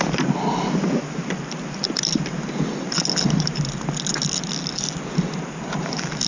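Close handling noise as a landed bass is held in gloved hands and a hard-bodied lure is worked free of its mouth. A sharp knock comes right at the start, followed by scattered small clicks, crackles and rustles of the lure and its hooks.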